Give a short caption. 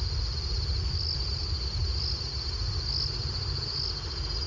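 Night insects, crickets, trilling continuously at a high pitch.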